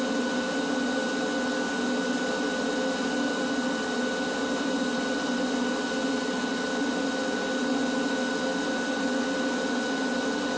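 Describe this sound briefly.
Canister shop vacuum running steadily, drawing air through a long hose: a constant motor whine over the rush of air, with no change in pitch or level.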